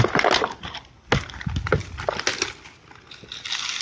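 Dry twigs, leaves and plastic litter crackling and snapping as they are handled in undergrowth: dense crackling for the first half-second, then three separate sharp snaps and a soft rustle near the end.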